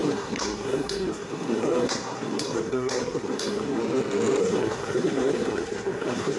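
Stepper motors of a wood-framed 3D printer running during a print, a steady warbling buzz. Sharp clicks come about every half second for a few seconds early on.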